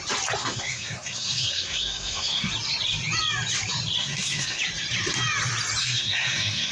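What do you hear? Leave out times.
Domestic ducks calling and quacking on and off.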